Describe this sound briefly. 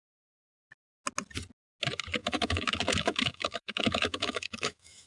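Computer keyboard typing.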